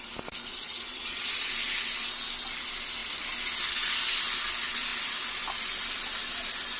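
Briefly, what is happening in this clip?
Marinated chicken leg pieces sizzling in oil on a hot tawa griddle.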